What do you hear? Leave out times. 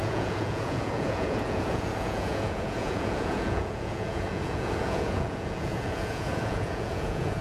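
Intermodal freight train of double-stack container well cars rolling across a steel girder bridge: a steady, continuous rumble of wheels on rail.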